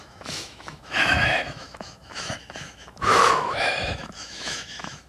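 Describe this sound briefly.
A man breathing hard while running.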